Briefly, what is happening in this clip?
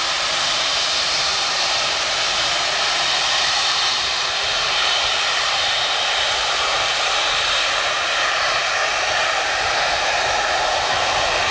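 Heisler geared steam locomotive's safety valve stuck open, blowing off steam in one continuous, steady hiss: the boiler is losing pressure.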